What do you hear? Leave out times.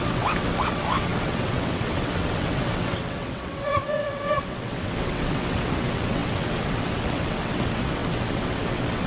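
Steady outdoor hiss with a thin, high, continuous insect-like whine.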